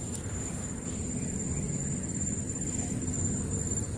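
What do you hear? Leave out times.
Steady high-pitched insect chirring, as from crickets or cicadas, over a low steady rumble.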